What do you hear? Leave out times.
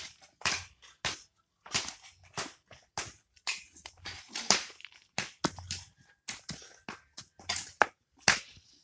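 Steel mason's trowel scraping and slapping cement mortar and clacking against stones as a rubble-stone foundation is laid, with stones knocking as they are set: a run of irregular sharp knocks and scrapes.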